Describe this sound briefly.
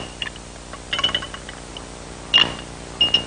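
Laboratory glassware clinking as bottles and tubes are handled: about half a dozen light clinks with a short ringing tone.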